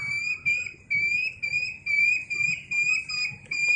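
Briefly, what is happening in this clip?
Young junglefowl calling.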